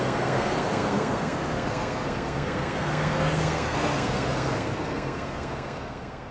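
Dubbed-in city street traffic: cars running and passing over a steady traffic rumble, fading out over the last couple of seconds.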